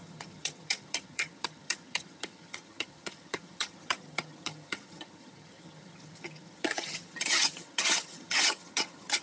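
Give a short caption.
Long-handled garden tool striking and scraping dirt and debris off a concrete path.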